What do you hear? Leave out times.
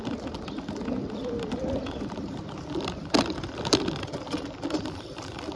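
Steady rushing and rumbling of a bicycle ride, with scattered sharp clicks and knocks throughout.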